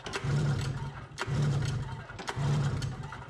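Polaris Indy snowmobile's Fuji two-stroke engine being cranked by its recoil pull-starter, spark plugs out, during a compression test. Each pull starts with a click and spins the engine over for most of a second, about once a second, to pump up the compression gauge. A last click comes near the end.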